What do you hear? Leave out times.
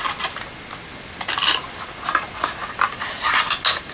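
Plastic tube of hydration tablets handled and worked at its cap by hand: scattered short plastic clicks and scrapes.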